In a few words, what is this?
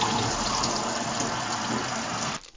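kitchen tap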